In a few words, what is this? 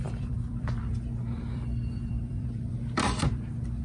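racket handling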